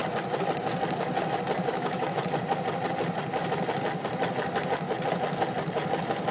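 Vintage sewing machine running steadily at speed, sewing a zigzag satin stitch over a scallop stitch line: a fast, even ticking of the needle and feed over the motor's hum.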